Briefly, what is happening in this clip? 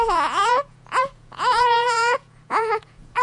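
A baby crying: a string of about six short, pitched wails that rise and fall, with brief catches of breath between them.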